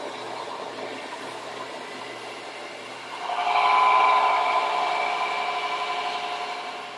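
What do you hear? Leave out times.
Delta combination belt and disc sander running steadily.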